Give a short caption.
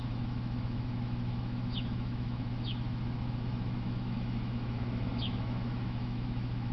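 Steady low electrical hum.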